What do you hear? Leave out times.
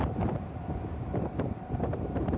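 Wind buffeting the microphone: a heavy, uneven low rumble that swells and dips with the gusts. A faint steady tone hums underneath throughout.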